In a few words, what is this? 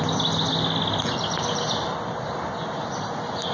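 bird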